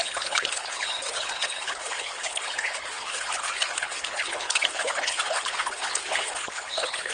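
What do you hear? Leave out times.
Running water of a stream or cascade, trickling and splashing steadily.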